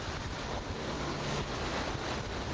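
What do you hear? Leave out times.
Sea surf washing and breaking on the shore, with wind buffeting the microphone, a loud, steady rush without a break.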